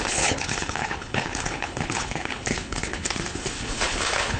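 Close-miked handling of a necklace on its cardboard jewellery card: irregular small clicks and taps from fingers and long nails on the card and chain.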